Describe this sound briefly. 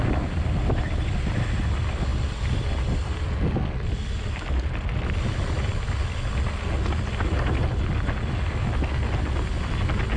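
Wind buffeting a camera microphone during an off-road ride: a continuous low rumble, with scattered knocks and rattles from the bumpy trail.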